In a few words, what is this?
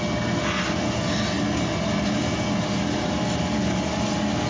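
hospital bed motor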